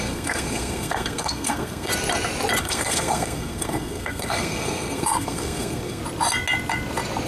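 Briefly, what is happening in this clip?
Hard plastic parts of a dome camera's back box and wall bracket being handled and fitted together, with a cable fed through.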